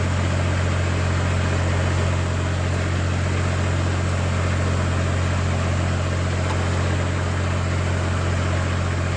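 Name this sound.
engine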